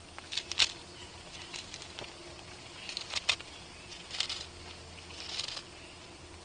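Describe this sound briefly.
A knife cutting and tearing the rind off a citrus fruit: irregular crisp cuts and crackles of peel.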